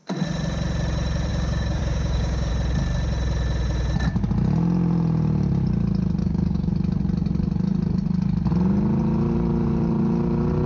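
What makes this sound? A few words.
outboard motor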